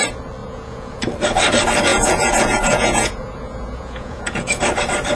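Small silver sheet rubbed with emery paper against a wooden bench peg: two spells of scratchy back-and-forth rubbing, each about two seconds long. The surface is being cleaned and flattened before the next soldering.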